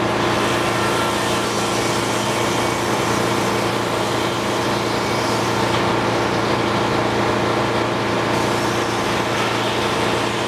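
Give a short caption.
Engine-driven circular sawmill running steadily while its big blade cuts white pine boards. A hiss from the cut comes and goes.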